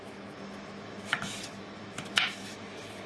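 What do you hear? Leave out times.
Chef's knife cutting through a raw potato and knocking on a wooden cutting board.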